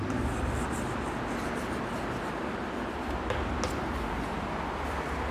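Chalk writing on a blackboard: soft scratching of chalk strokes with a couple of light taps about two-thirds of the way in, over a steady low room hum.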